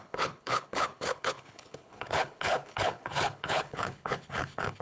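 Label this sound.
sanding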